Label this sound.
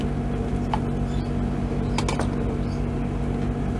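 handling noise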